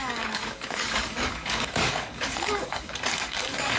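Rustling and handling noises with a single sharp knock or snap about halfway through, the loudest sound here, and faint voices around it.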